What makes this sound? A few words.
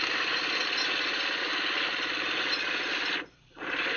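ATV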